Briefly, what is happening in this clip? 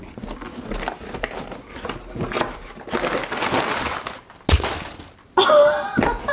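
Brown packing paper rustling and crinkling as it is pulled out of a cardboard box.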